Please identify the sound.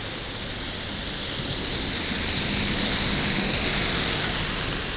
Sound effects > Vehicles
tampere bus13
vehicle, bus, transportation